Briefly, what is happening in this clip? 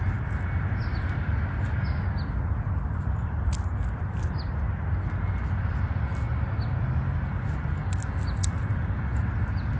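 Outdoor ambience dominated by a steady low rumble, with short high bird chirps and sharp little clicks from a fox squirrel cracking sunflower seeds.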